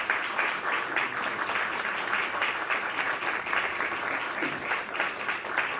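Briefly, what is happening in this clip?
Audience applauding.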